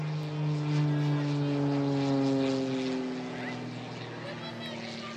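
Propeller biplane's engine droning overhead in flight, its pitch sliding slowly down as it passes.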